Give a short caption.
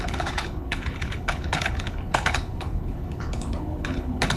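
Typing on a computer keyboard: quick, uneven runs of key clicks.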